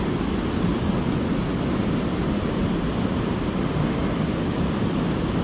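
Steady low outdoor rumble, the sort of background made by wind, moving water or distant traffic. A few faint, high, quick chirps from small birds come in groups of three or three and a half, about two, three and a half and five and a half seconds in.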